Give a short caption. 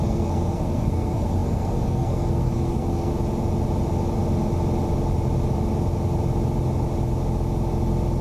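Piper Arrow's four-cylinder Lycoming engine and propeller running steadily in flight, a constant drone during a low approach over a runway.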